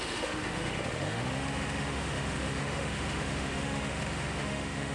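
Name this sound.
tractor engine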